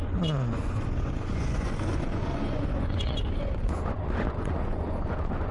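Motorcycle running along a road at speed, a steady low engine drone with wind noise on the microphone; about half a second in the engine note falls briefly.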